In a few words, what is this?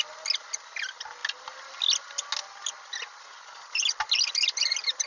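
crackling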